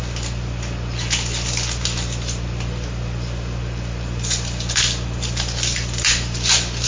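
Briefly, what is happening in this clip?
Foil trading-card packs being handled and opened by hand: scattered short crinkles and snips of the foil wrappers, over a steady low electrical hum.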